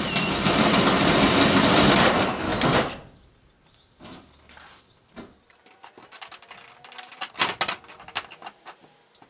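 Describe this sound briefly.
Power drill boring a hole through corrugated sheet-metal wall siding: a short spin-up.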